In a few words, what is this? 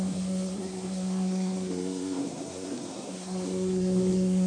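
motor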